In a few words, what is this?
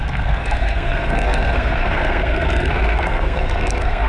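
boat propeller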